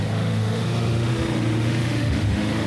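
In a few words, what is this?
car engine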